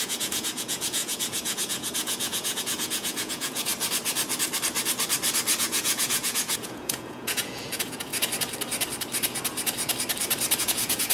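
Hand sanding of a bayonet's handle with abrasive paper: quick, even back-and-forth strokes, with a short break about seven seconds in.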